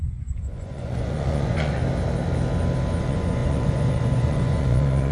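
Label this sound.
engine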